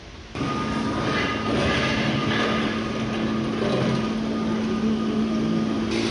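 Steady warehouse machinery noise: a constant hum and whine with scattered clatter, coming in suddenly about half a second in.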